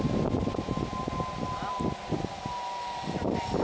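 Zip line trolley running along the steel cable: a thin, steady whine that falls slightly in pitch as the rider slows, over wind and rustling noise on the microphone.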